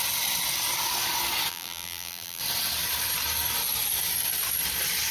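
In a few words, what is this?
toy train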